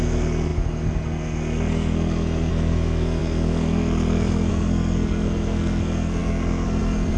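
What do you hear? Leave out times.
CFMoto CF550 ATV's single-cylinder engine running steadily under way, heard from the rider's seat, with a few brief dips in the engine note as the throttle eases.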